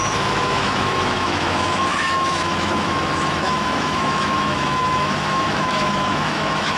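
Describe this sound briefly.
Heavy diesel earthmoving machinery at work: the engines of a dump truck and a tracked loader running under load, a continuous mechanical din. A steady high whine runs through the first two-thirds.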